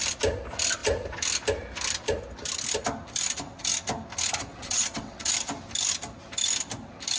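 Ratchet wrench clicking in quick repeated strokes, about two a second, turning a bolt on the alternator mount.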